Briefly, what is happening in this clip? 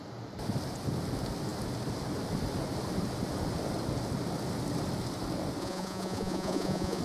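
Thunderstorm gust front.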